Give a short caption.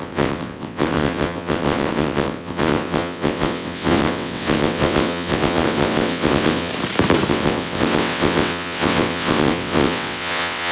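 'Tears of Hell' CNY305CB 305-shot fireworks cake firing.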